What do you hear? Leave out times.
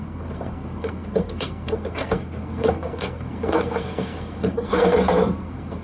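Metal multimeter probe tips tapping and scraping on N-scale model railway rails: irregular small clicks as the tips are set down on rail after rail to check that the cut rail gaps are electrically open. A steady low hum runs underneath.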